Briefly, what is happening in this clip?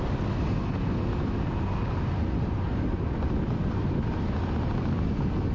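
Steady rumble of a motorbike under way, heard through a bike-mounted action camera: wind buffeting the microphone mixed with engine and road noise.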